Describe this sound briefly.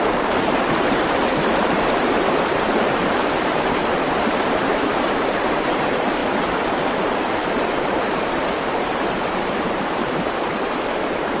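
Running river water: a steady rush of shallow water over stones and small falls, slowly growing quieter.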